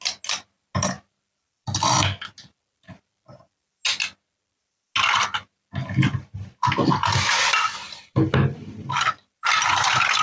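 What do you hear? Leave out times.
Plastic toy vegetables being cut apart with a plastic toy knife on a wooden cutting board.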